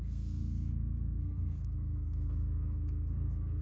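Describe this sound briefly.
A steady low hum made of several held tones, with faint rustles and ticks of nylon paracord being handled.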